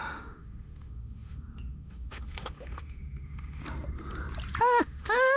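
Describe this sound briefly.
Kayak paddle dipping and stirring shallow water.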